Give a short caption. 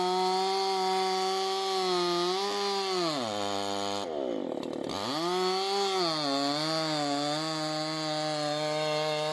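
Maruyama 5100 two-stroke chainsaw (3.8 hp) running at high revs while cutting through thick firewood logs.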